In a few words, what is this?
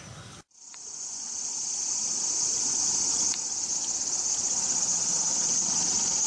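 insects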